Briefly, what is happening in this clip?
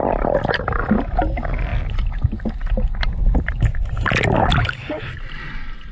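River water splashing and gurgling as the camera dips under and breaks the surface, with muffled underwater sound and small clicks between.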